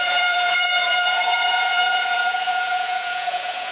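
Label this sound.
horn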